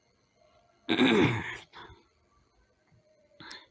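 A man clearing his throat once, about a second in, in a pause between silent stretches; a brief faint noise follows near the end.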